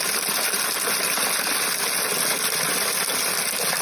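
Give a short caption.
A stream of tap water pouring into a plastic bucket, a steady gushing splash as the bucket fills.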